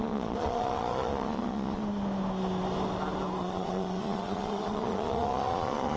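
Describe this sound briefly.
Sport motorcycle engine heard from on board, pulling at high revs and rising and falling in pitch with the throttle through a series of bends. The pitch drops sharply several times as the rider shuts off or changes gear. A steady rushing noise runs underneath.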